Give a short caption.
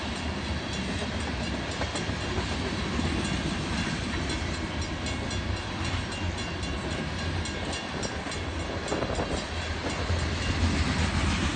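A freight train of covered grain hopper cars rolling past at a grade crossing, its wheels rumbling and clacking over the rail joints. Over it, the crossing's Federal Signal mechanical bell rings steadily while the gates are down.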